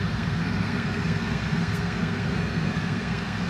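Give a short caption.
Steady low rumble of heavy engines running, with a faint high whine above it.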